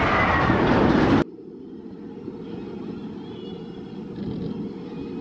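Bolliger & Mabillard hyper coaster train running along its steel track: a loud rumbling rush with high, wavering tones over it. It cuts off abruptly about one and a half seconds in, and a quieter, muffled rumble follows.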